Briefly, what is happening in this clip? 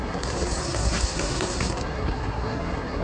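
Wind rumbling on the microphone over the steady rush of shallow river water.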